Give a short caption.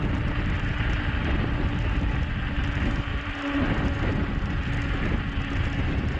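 Wind rushing over the microphone and tyre noise from an electric bike riding fast along a paved trail, with a steady hum underneath.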